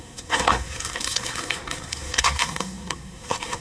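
Over-ear headphones being handled and set on a plastic kitchen scale: a few light, scattered clicks and rustles, the sharpest about half a second in.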